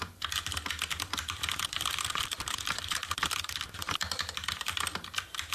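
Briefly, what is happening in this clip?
Fast touch-typing, about 83 words a minute, on a Durgod Venus 60% mechanical keyboard with Gateron Yellow linear switches and PBT keycaps.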